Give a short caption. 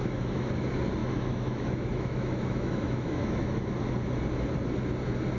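Single-engine light airplane's piston engine and propeller running steadily, heard inside the cabin, with a constant drone and rush of air.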